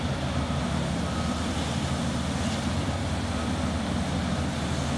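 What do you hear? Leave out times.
Terex RH170 hydraulic mining shovel running under load as it digs into the face: a loud, steady, low engine drone.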